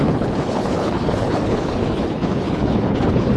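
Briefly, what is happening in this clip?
Wind buffeting the camera microphone: a steady rushing noise.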